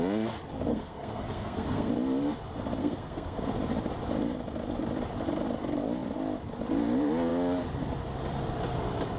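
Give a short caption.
Dirt bike engine being ridden hard on a trail, the pitch climbing and dropping again and again as the throttle is opened and closed and the gears change.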